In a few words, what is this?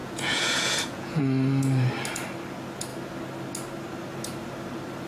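computer mouse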